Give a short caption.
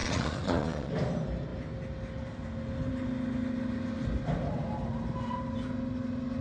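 Freight train cars rolling slowly through a grade crossing: a steady low hum with occasional clanks from the wheels and couplers.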